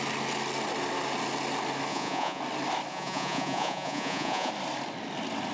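Monster truck engines running and revving, a loud continuous engine drone whose pitch rises and falls; the deepest steady tone drops away about four and a half seconds in.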